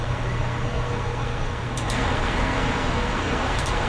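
Computer mouse button clicks: three short double clicks, near the start, about two seconds in and near the end, over a steady hiss and low hum of room noise.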